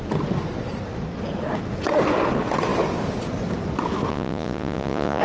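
Tennis rally on a grass court: a string of crisp racket-on-ball hits about one to two seconds apart. About five seconds in, a crowd breaks into loud applause and cheering as the point ends.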